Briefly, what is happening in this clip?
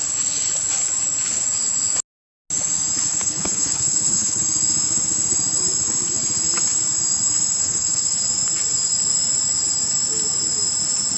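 Steady, high-pitched insect chorus of two unbroken shrill tones.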